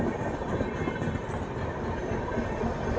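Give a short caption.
Hatia–SMVT Bengaluru Superfast Express, a rake of LHB coaches, passing through at speed: a loud, continuous rumble of wheels on rails with clickety-clack over the rail joints.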